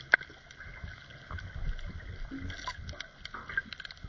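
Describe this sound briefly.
Underwater ambience heard through a GoPro Hero 10 submerged in the sea: a low rumble of moving water with frequent, irregular sharp clicks and crackles.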